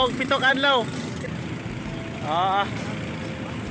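Steady low rumble of a passenger boat under way, with voices over it, loudest in the first second.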